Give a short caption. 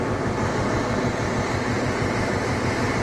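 Steady drone of a ferry's engines, with many steady hum tones under a rushing noise.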